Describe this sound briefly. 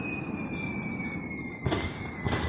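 Castillo firework tower going off.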